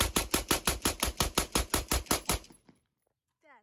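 A rifle fired in a rapid string of shots, about six a second, that stops about two and a half seconds in.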